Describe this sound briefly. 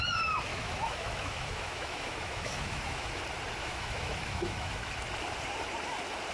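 Creek water flowing steadily.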